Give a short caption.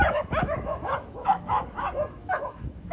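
A group of dogs barking again and again, several voices overlapping.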